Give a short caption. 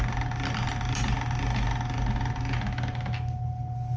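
Hand-cranked pasta machine rolling a sheet of pasta dough through its steel rollers.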